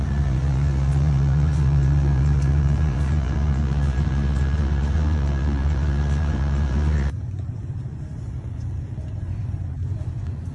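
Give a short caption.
A car running.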